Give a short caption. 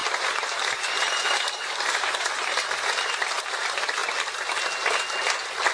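Audience applauding steadily, with a couple of brief high whistles from the crowd.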